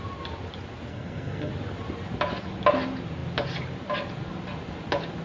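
A spatula stirring green cardamom pods in hot ghee, knocking and scraping against the pan: a handful of sharp, briefly ringing clinks from about halfway in, the loudest near three seconds in, over a low steady hum.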